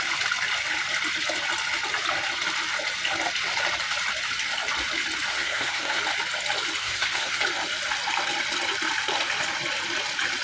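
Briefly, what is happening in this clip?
Small waterfall splashing and trickling steadily into a garden pond.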